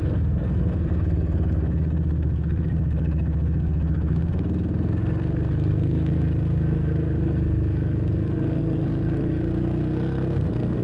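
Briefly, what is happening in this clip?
Yamaha Raptor 700R's single-cylinder four-stroke engine running under way.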